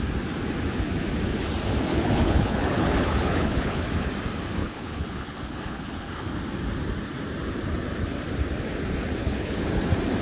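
Surf washing on a beach, with wind buffeting the microphone: a steady rushing noise over a low rumble.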